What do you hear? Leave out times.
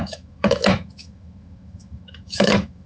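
Plastic sport-stacking cups clicking as they are handled one at a time.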